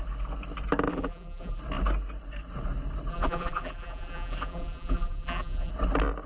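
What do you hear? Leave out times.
The hulls of a Nacra 17 racing catamaran rush through the water at speed, with uneven splashing and spray under a steady low rumble. A couple of sharp knocks come through the boat.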